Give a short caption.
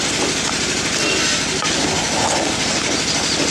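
Mango pulp simmering in a clay pot over a wood fire, a steady hiss with a few sharp crackles.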